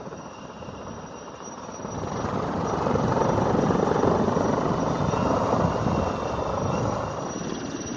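Geiger HPD 12 electric paramotor motor driving its folding two-blade propeller: a rush of propeller air that swells about two seconds in, holds, and eases a little near the end, over a faint steady high whine.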